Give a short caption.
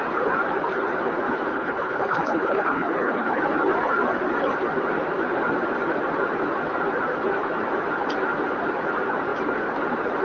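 Steady background noise from an open microphone, with a few faint clicks.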